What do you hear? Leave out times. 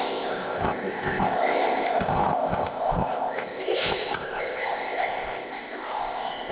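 Background chatter of many voices in a large, echoing gym.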